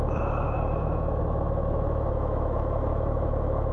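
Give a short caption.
Motorcycle engine idling steadily while stopped in traffic.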